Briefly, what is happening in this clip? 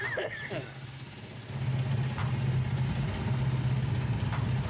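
Small engine of an antique-replica amusement-ride car running at low speed.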